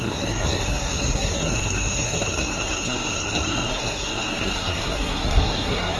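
Electric multiple-unit train standing at the platform, its onboard equipment giving a steady hum and hiss with a faint high rippling whine.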